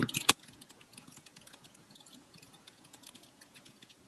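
Typing on a computer keyboard: a few sharp key clicks at the start, then a quick run of soft key taps.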